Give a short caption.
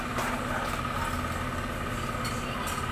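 Steady mechanical hum with a faint steady high tone over it, and a few faint clicks.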